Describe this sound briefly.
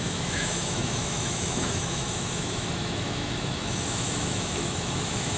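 Sany SY365H hydraulic excavator working in mud: its diesel engine runs steadily under load with a low hum.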